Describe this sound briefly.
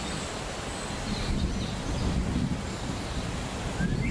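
Heavy rain falling steadily, an even hiss over a deep low rumble.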